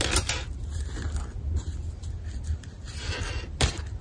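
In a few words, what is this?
sewing thread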